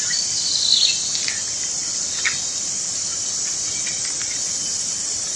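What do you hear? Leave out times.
Steady high-pitched chorus of insects over a rice paddy.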